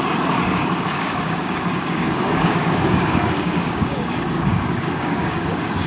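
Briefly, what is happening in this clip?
A diesel truck engine running steadily, with men's voices over it.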